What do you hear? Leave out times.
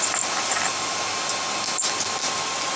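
Ferrets shifting and pawing at each other in a plastic-trayed wire cage: faint scattered clicks and scratches over a steady low hiss.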